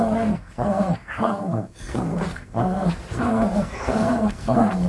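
Dog growling in play while tugging on a rope toy: a run of short growls, about two a second.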